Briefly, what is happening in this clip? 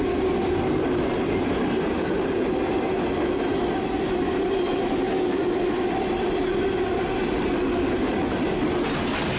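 Empty coal hopper cars of a CSX freight train rolling past close by: a loud, steady rumble and rattle of wheels on the rails, with a steady tone running under the noise.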